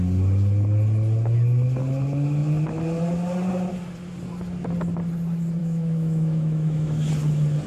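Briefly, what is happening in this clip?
Volkswagen Jetta's engine heard from inside the cabin as the car accelerates.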